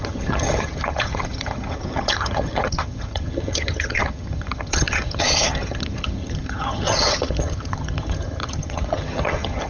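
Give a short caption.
Close-miked eating of loaded chicken fries by hand: bites, crunching and chewing, with many small sharp mouth clicks throughout.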